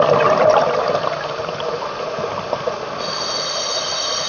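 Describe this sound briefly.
Scuba diver breathing through a regulator underwater.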